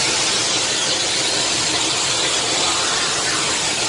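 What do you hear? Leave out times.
A steady, even hiss that runs unchanged, with no clear beat or pitch.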